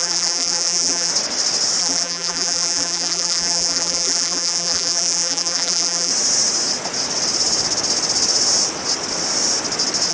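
A steady, high, shrilling chorus of cicadas, continuous throughout, over an even rushing noise.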